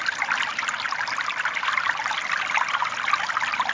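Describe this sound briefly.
Gentle stream flowing and trickling: a steady wash of running water with fine, constant splashing and bubbling.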